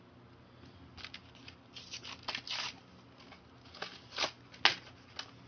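Plastic blister packaging on a keychain card crinkling and crackling as it is handled: a string of short, scratchy rustles, with one sharper crackle near the end.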